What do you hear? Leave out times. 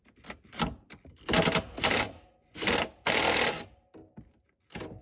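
Cordless brushless grinder run in short, irregular bursts against freshly welded steel.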